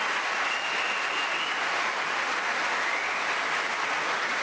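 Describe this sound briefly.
Audience in a snooker arena applauding a difficult pot.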